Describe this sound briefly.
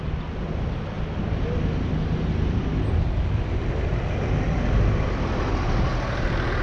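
Wind rushing over the microphone of a bicycle-mounted camera while riding, with city traffic noise around it: a steady, loud rush with a deep rumble.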